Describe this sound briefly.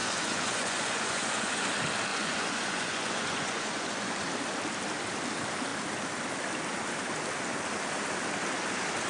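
Cold mountain stream rushing over rocks.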